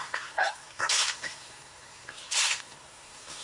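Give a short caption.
A dog food bag crinkling and rustling in bursts as a Maltese dog rummages inside it after the kibble.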